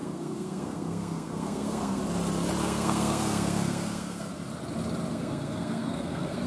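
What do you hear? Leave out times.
Loaded Hino dump truck's diesel engine running at low revs as the truck crawls over gravel, growing louder as it approaches.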